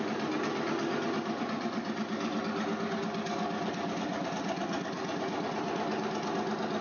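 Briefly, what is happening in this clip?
2005 Suzuki Boulevard C90's V-twin engine idling steadily through aftermarket exhaust pipes.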